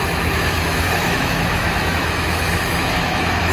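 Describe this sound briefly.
Caterpillar 312E hydraulic excavator's diesel engine running steadily under load as the machine tracks up steel loading ramps onto a trailer.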